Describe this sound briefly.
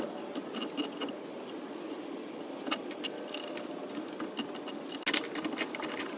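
Light metallic clicks and clinks of bolts and mounting hardware being handled as a new rear shock absorber is fitted into its upper mount.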